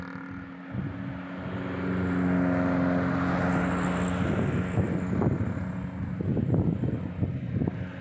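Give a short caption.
Road traffic on a two-lane highway: cars and motorcycles going by, their engine hum swelling and fading as each passes.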